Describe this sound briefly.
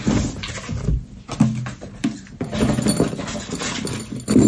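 Rustling and knocking of things being handled and packed into a leather tote bag.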